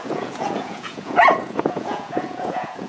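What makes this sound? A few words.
dog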